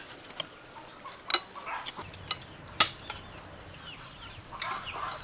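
Metal spoons clinking against ceramic soup bowls and plates while people eat, several sharp clinks, the loudest about three seconds in.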